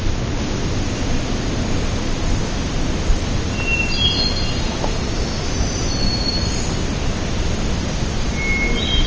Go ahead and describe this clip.
Recording on a trail at Mont-Belair , Quebec, Canada. Slight wind in the leaves, a thrush and other small birds can be heard, as well as a curious mosquito who got near the mics at the end of the recording. // recorded with zoom H4N
field-recording, mosquitos, nature, woods